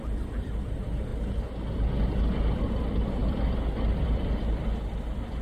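A steady low rumble with a faint noisy haze above it.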